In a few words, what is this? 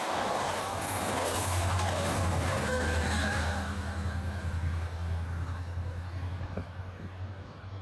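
train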